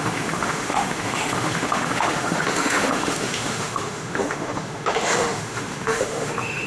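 Wooden spatula stirring a simmering fish-and-broccoli curry in a nonstick pan: wet sloshing and soft scrapes, with a few louder knocks against the pan.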